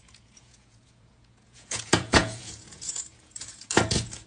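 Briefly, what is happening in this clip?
Metal jump rings clinking and jangling as a chainmail piece is worked by hand with pliers.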